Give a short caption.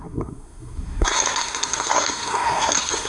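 Underwater camera sound of a hooked sooty grunter fighting on a lure.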